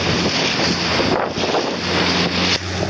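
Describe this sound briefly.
Wind buffeting the microphone and water rushing and splashing past a boat's hull, over the steady low hum of a boat motor whose pitch shifts slightly a few times.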